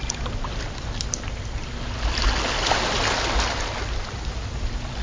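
Ocean surf: a steady rush of waves washing on the shore, swelling about two seconds in and easing off again.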